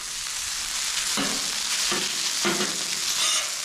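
Jasmine rice and egg sizzling on a hot flat-top griddle, with a metal spatula scraping across the steel in several short strokes as the rice is stirred and turned.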